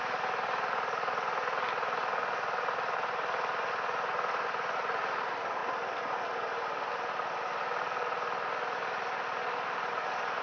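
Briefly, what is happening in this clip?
TVS XL100 moped's small single-cylinder engine running at a steady speed while riding, with faint insect chirping over it.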